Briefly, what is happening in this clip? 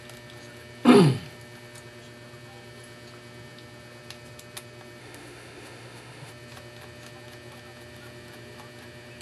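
Steady electrical mains hum with a few faint clicks.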